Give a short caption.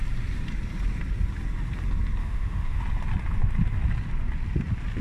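A car driving slowly, with a steady low engine and road rumble, a few bumps, and wind noise on the microphone.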